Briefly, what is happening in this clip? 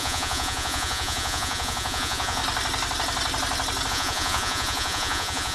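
Diesel engine of a small hydraulic water-well drilling rig running steadily while drilling.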